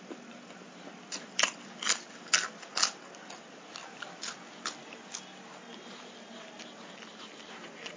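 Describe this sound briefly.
Crisp papad crunching.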